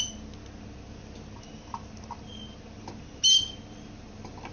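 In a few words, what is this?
finch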